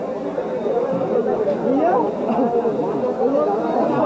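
Background chatter of several people talking at once, indistinct overlapping voices.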